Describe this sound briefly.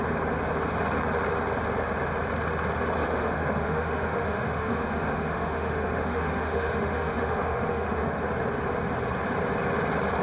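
Black Hawk helicopter hovering: a steady, unbroken rotor and turbine engine drone that holds the same level throughout.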